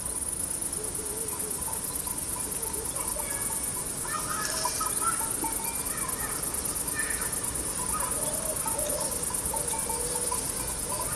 Soundscapes > Nature
mosquitos arise la vilaine meadow
Large summer meadow, late afternoon, mosquitos arrival. Faraway kids voices, orthopteras, few birds, sheep's bell....and other discreet presences (buzzard, frog). Long ambience, you can ear foregreound mosquitos arrival (well, I think they are mosquitos). Only some of them at the begining and then plenty! And then they stop. Funny to note that they sound less and less high pitch as time is passing by. The recording is long enough to experience the whole moment.